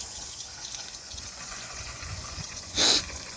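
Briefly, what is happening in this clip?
Gasoline pouring from an upended plastic gas can into a fuel tank: a faint trickle over a low rumble.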